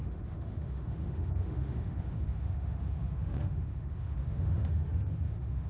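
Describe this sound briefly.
Wind buffeting the camera microphone: a loud, steady low rumble, with a few brief knocks.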